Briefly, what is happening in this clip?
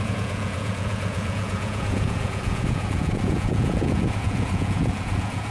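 Ford Falcon XY's 4.1-litre straight-six engine idling steadily.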